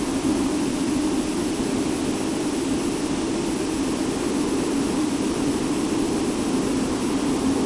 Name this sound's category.
Soundscapes > Nature